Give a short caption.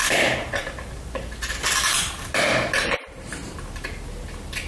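Glass being pressure-flaked with a hand-held tool over a small wooden anvil block: irregular sharp clicks and light scraping as small flakes snap off the edge.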